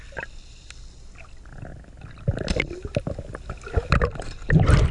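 Muffled underwater sound from a camera held in shallow water: a low rumble of moving water with scattered clicks and knocks as coral rubble and a conch shell are handled, and a louder surge of water near the end.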